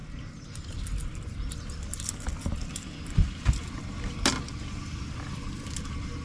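Knocks and clicks of gear being handled in a small fishing boat over a low rumble, with two heavy thumps against the hull about three seconds in.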